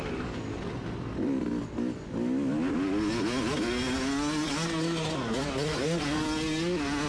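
A 2021 Yamaha YZ250 two-stroke motocross engine with a Scalvini expansion pipe, heard from on the bike, revving hard with its pitch repeatedly climbing and falling with the throttle. The throttle is chopped briefly about one and a half seconds in before the engine picks up again.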